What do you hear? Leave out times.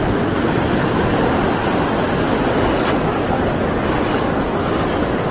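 Atlantic Ocean surf washing steadily onto the beach, with wind noise on the microphone.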